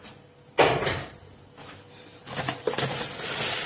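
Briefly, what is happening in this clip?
Kitchen handling sounds while filling pastry.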